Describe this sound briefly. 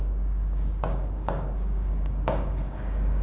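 Pen tip tapping and clicking against a touchscreen whiteboard as numbers are written.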